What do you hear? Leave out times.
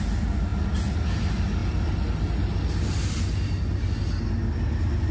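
A train rolling past close by: a steady, loud low rumble of wheels on rail.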